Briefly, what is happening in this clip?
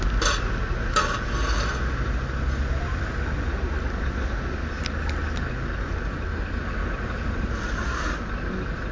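A vehicle engine running with a steady low rumble, with rustling handling and wind noise on the microphone that swells briefly several times.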